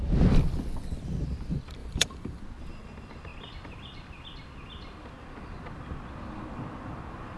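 A light spinning rod cast with a swish about half a second in, followed by a sharp click. Later a songbird sings a quick run of short repeated notes, twice.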